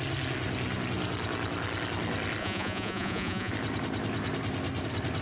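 Loud, steady mechanical noise that pulses rapidly and evenly, with a low hum beneath it.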